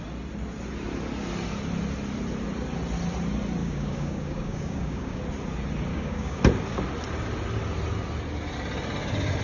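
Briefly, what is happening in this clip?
Steady background rumble and hiss, growing slightly louder.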